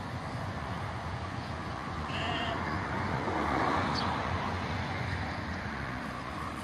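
A sheep bleats once, briefly, about two seconds in, over a steady low background rumble. A broader rushing noise swells and fades around the middle.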